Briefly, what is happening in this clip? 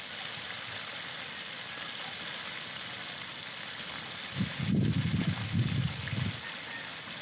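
Flour-coated chicken wings deep-frying in a wok of hot oil, a steady sizzling hiss.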